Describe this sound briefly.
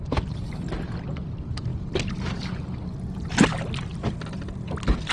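Small waves slapping against a fishing boat's hull over a steady low rumble.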